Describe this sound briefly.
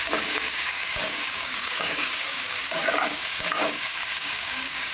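Pieces of lechon (roast pork) sizzling in hot oil in a pot, a steady frying hiss, with the irregular scrapes and knocks of a metal spoon stirring them against the pot.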